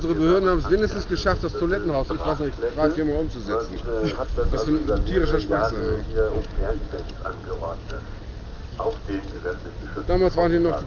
Sendung Radio FSK/Aporee in der Großen Bergstraße. Polizei erscheint und erkundigt sich. Teil 1. - 1.11.2009. 16h
Hamburg, Germany, 1 November